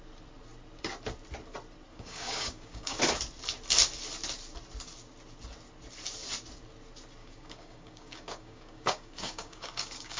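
Hands handling trading card packs and their plastic wrapping: crinkling and rustling, with several sharp clicks and taps of cards and plastic card holders against the table.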